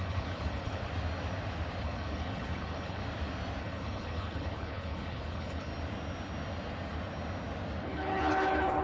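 Approaching diesel freight train: a steady low rumble, then the locomotive's air horn sounds about seven and a half seconds in, a chord of several tones held past the end.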